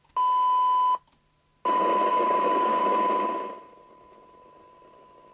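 Steady 1 kHz test tone from a Midland 77-810 CB radio's speaker, received from the test set's signal generator for a SINAD measurement. It comes in three loud bursts, the third with hiss, then drops to a faint steady tone about three and a half seconds in.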